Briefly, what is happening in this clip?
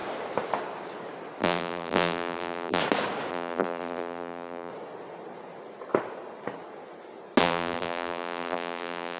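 Aerial firework shells bursting overhead.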